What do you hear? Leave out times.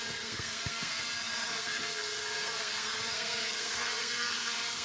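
Multirotor drone flying overhead: its propellers give a steady whine in several tones that waver slightly in pitch, growing gradually louder as it comes nearer.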